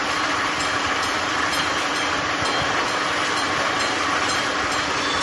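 Warning bell of an AŽD 71 level-crossing signal, the classic electromechanical type, ringing steadily without a break: the crossing is activated for an approaching train.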